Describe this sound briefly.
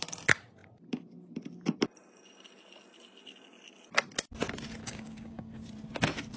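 Plastic and glass containers being handled: scattered clicks, taps and clinks.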